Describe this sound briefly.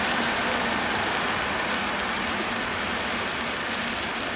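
Train moving away: a steady hum with several held tones over rolling noise, fading slowly.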